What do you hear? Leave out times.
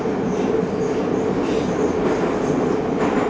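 Inside an 81-717.5 metro car running at speed through a tunnel: a steady, loud rumble from the wheels and running gear, with scattered clicks of the wheels passing over rail joints.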